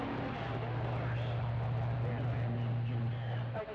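CB radio receiving a distant skip transmission: loud static-laden audio with a steady low hum and faint garbled voices underneath, the hum cutting off shortly before the end.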